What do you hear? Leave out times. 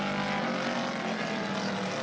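Engines of several hobby-class pickup race trucks running hard in a pack, their pitch rising and falling as they rev and pass by.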